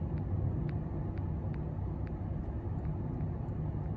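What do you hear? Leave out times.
Steady road and engine noise heard from inside a moving car's cabin: a low, even rumble, with a few faint ticks now and then.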